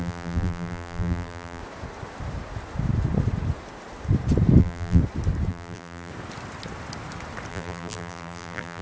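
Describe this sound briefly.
Wood campfire crackling under a boiling pot.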